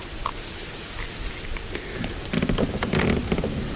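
Metal pliers clicking and scraping against the shell of a freshwater mussel clamped shut on a fishing jig, as they try to pry it open. The clicks cluster in the second half, and a short rising chirp sounds right at the start.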